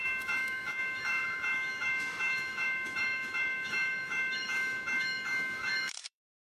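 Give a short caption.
Railway level-crossing warning bell ringing steadily with quick repeated strokes as a commuter train approaches.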